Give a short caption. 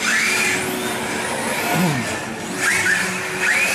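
Radio-controlled drift cars sliding on an indoor track.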